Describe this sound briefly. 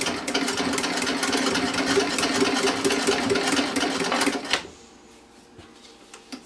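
Vintage treadle sewing machine stitching through six layers of fleece, a fast, even clatter of needle and mechanism.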